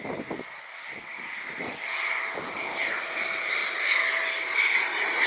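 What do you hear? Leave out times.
Eurofighter Typhoon's twin EJ200 turbofan jet engines on landing approach, growing steadily louder as the jet nears and passes close by, with a high whine that drops in pitch as it goes past.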